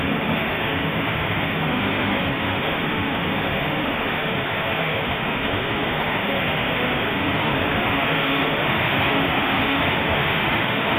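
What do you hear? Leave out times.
Stoll computerised flat-bed knitting machines running: a steady, dense mechanical noise with no breaks.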